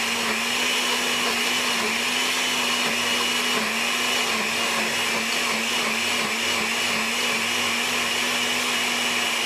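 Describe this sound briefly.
Countertop electric blender starting up and running, puréeing a load of fresh herbs, hot peppers, onion and garlic into seasoning paste.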